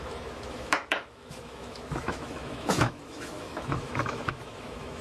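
A few sharp knocks and clunks of things being handled, the loudest about 3 seconds in, with lighter clicks between, over a steady hum.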